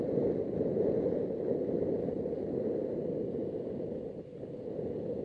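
Suzuki GS500E motorcycle riding at low speed: a steady rumble of wind and the air-cooled parallel-twin engine running, heard from a microphone inside the rider's helmet. The rumble dips briefly about four and a half seconds in.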